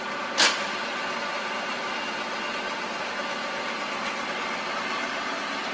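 Rosa vertical milling machine's power table feed running steadily, a constant mechanical hum as the table traverses on its feed, with one sharp click about half a second in.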